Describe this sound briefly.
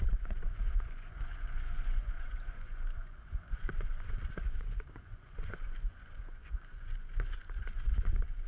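Wind buffeting the microphone of a camera mounted on a mountain bike at speed, with tyre noise on packed dirt and knocks and rattles from the bike over bumps and landings.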